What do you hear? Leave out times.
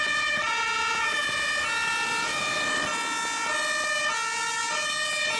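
Fire engine's German two-tone siren (Martinshorn) sounding its alternating high-low tones continuously as the truck drives past on a wet road.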